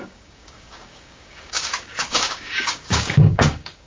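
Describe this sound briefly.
A length of timber being handled and offered up under a wooden shelf: a scatter of sharp wooden knocks and clatter with rustling between.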